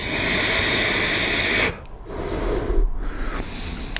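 A man breathing during a pause in his talk: one long breath lasting about two seconds, then a shorter, fainter breath.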